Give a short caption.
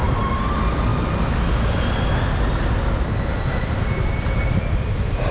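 City road traffic, with motor vehicles passing over a steady low rumble.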